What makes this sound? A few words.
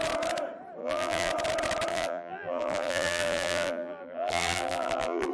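crowd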